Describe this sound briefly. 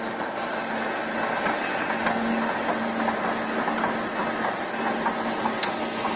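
Steel crawler track chains rolling over a concrete floor topped with NEODUR HE 65 metallic hard aggregate, the track plates clanking and grinding against the surface.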